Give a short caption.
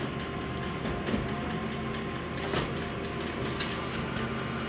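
Office multifunction copier making a copy.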